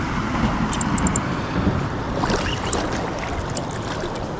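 Steady rush of river water with wind on the microphone, and a few faint ticks about a second in.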